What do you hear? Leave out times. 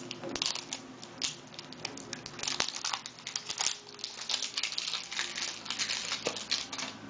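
Packaging crinkling, with many small irregular clicks and taps, as a Hello Kitty surprise egg is opened and its contents handled.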